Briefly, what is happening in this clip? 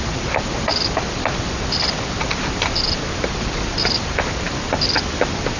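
A pheasant pecking at feed.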